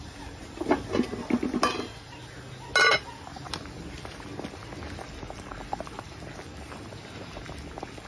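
A spoon stirring and scraping in a pot of soup, then one loud, sharp metallic clank against the pot about two and a half seconds in. After that the soup simmers with a faint bubbling and small ticks.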